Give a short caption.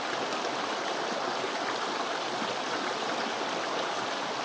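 Shallow forest stream babbling steadily, an even, unbroken rush of running water.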